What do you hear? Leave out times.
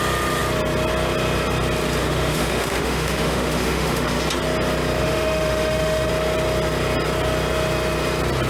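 Small firewood processor's engine running steadily.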